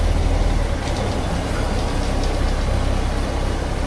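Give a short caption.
Semi truck's diesel engine running, heard from inside the cab, its pitch shifting a few times as the truck moves and slows.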